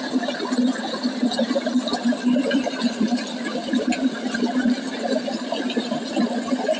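A small stream of water splashing steadily over a rock ledge into a shallow pool.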